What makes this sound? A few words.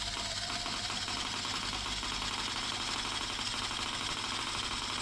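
dental scanner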